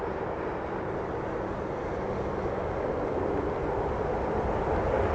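Jet noise from a four-engine Boeing 747-8 freighter on a wet runway: a steady, deep rumble that grows louder toward the end.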